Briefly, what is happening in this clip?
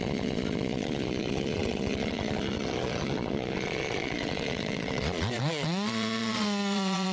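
Ported, fuel-injected Stihl MS 500i two-stroke chainsaw held at full throttle.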